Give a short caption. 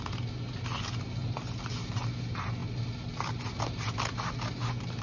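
Scissors snipping through a sheet of paper in short runs of quick cuts with brief pauses between, as slits are cut one after another into a paper weaving loom.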